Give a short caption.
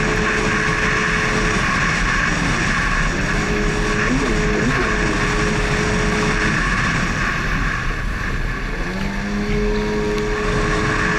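Racing jet ski's engine heard on board, its pitch rising and falling as the throttle is worked through turns and holding steady on the straights, over the hiss of spray and wind.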